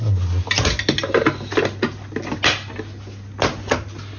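Scattered clicks and knocks of hard parts being handled and set down while a coffee machine is set up, with five or so sharp ones spread through, over a low steady hum.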